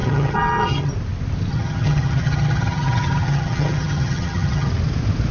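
Yamaha NMAX scooter's single-cylinder engine and road noise, a steady low rumble while riding slowly through traffic. A short high-pitched sound a little under half a second in.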